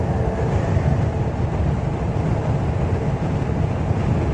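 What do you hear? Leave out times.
Steady road and tyre noise of a car driving at highway speed, heard inside the cabin.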